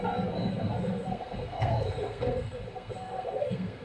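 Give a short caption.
Paper-straw production machinery running: a low, uneven mechanical hum.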